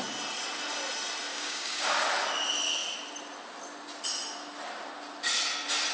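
Double-knife CNC wood lathe turning a wooden spindle: a steady run of machine and cutting noise with several sharp cracks, a louder swell of cutting about one and a half seconds in, and brief high squeals.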